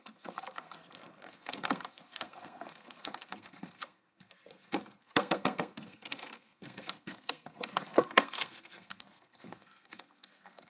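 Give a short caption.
Stiff clear plastic packaging being handled and pulled apart by hand, with irregular crinkling, crackling and clicking.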